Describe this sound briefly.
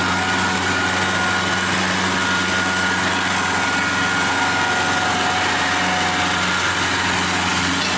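Kubota B2910 compact tractor's three-cylinder diesel engine running steadily.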